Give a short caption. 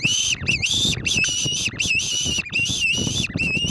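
Hand-blown fox whistle (predator call) squealing in a long series of short, high, wavering calls, blown close to the microphone as a lure call for the fox.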